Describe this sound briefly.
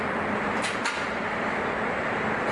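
Steady hiss of a car paint booth as robotic rotary-bell atomizers spray a body shell.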